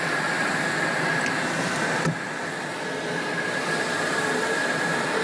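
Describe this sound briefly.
Airflow rushing over the canopy of a Glasflügel Mosquito 303 sailplane in flight, heard inside the cockpit.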